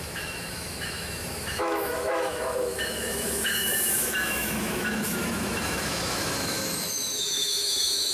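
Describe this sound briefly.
Amtrak passenger train of stainless-steel cars rolling past.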